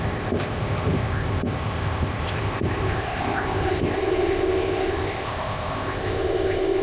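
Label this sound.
aircraft cabin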